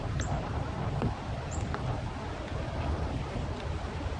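A single sharp click about a second in as hands pull the rubber glass run channel down from the minivan's door window frame, over a low background with a few faint high ticks.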